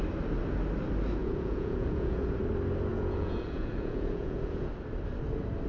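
Yamaha NMAX 155 scooter's single-cylinder engine running while riding, under a steady low rumble of wind and road noise.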